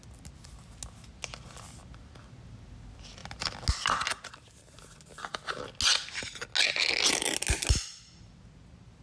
Sound effects > Objects / House appliances
Opening Can of Vienna Sausages
A small metal Vienna Sausage can is opened.
metal, can, open, tin, food